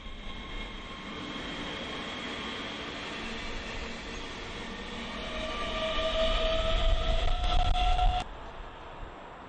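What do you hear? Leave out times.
Electric multiple-unit passenger train on the rails.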